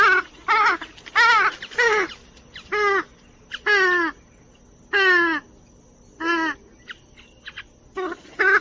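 Swamphen calling: a run of loud, harsh calls, each a fraction of a second with a falling or arched pitch. They come in quick succession at first, then as a few longer drawn-out calls with gaps between, and a fresh quick burst near the end.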